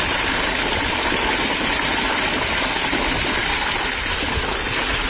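Water gushing steadily from a pump's outlet pipe, pouring onto a child and splashing into a cement tank.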